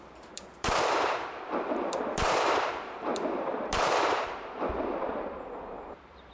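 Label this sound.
pistol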